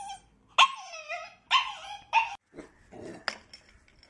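Puppy whining and yipping: four short high-pitched cries in quick succession, each falling in pitch, as she begs for the food being eaten. A sharp click follows about three and a half seconds in.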